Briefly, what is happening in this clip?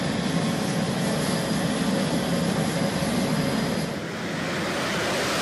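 Jet aircraft engine noise on a carrier flight deck.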